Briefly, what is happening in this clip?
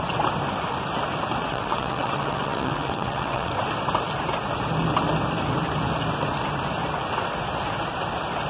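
Steady heavy rain falling, a continuous hiss with scattered drop clicks.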